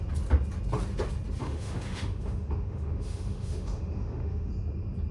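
Two small dogs, a Maltese and a Havanese, jumping off a bed and chasing a thrown ball across a tiled floor: a quick run of paw clicks and thumps over the first couple of seconds, then a brief scuffle about three and a half seconds in.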